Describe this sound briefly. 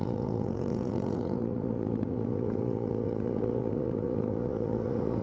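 Motorcycle engine revving.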